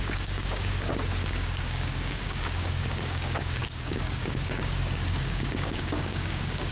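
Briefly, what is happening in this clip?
Steady rain, with many separate drops heard as small ticks over an even hiss.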